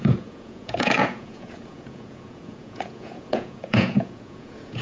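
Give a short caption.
Objects being handled close to the microphone: a handful of short knocks and clatters.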